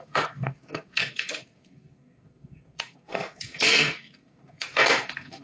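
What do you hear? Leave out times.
Hands opening a small trading-card box and its wrapped pack: short bursts of crinkling wrapper and rustling cardboard.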